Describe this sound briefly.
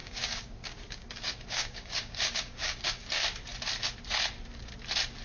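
ShengShou 8x8x8 plastic puzzle cube being turned rapidly by hand in a speedsolve.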